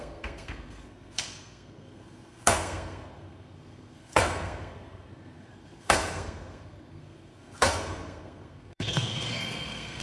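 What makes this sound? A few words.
medicine ball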